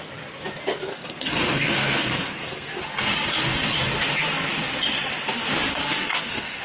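Steel serving spoons scraping and clinking against steel pots and a steel mixing bowl as cooked vegetables and scrambled egg are spooned onto boiled rice, with a few sharp metallic clinks among the scraping.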